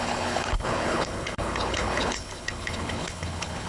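Light metallic clicks, about a dozen at irregular intervals, as the piston and connecting rod of a Stihl TS 420 cut-off saw's two-stroke engine are rocked sideways by hand. The clicking comes from play where the worn connecting rod rides on the crankshaft.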